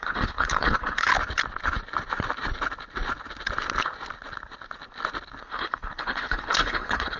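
A German Shepherd running through dry brush with a camera strapped to its back: a fast, uneven run of knocks, scrapes and crackles from its footfalls, brush sweeping past and the camera jolting on the harness, with a few sharper clacks about a second in and near the middle.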